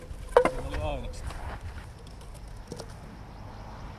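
Wooden kyykkä throwing bat landing and striking the wooden pins: one sharp wooden clack about half a second in, then a lighter clack near three seconds.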